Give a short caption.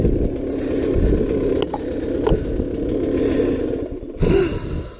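Dirt bike engine running on steady throttle, with a few sharp knocks.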